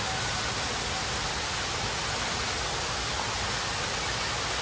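Steady, even hiss of noise with no distinct events in it.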